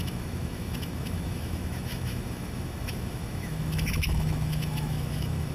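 Eastern bluebirds at a dish of mealworms: small crisp clicks scattered through from their pecking, and one louder flutter of wings about four seconds in as the birds take off.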